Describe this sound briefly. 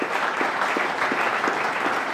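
Audience applause: many hands clapping together, breaking out suddenly and holding steady.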